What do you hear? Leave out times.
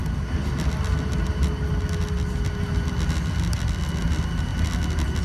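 Cabin noise of a Boeing 737-800 rolling on the runway after landing: a loud, steady low rumble from the wheels and engines.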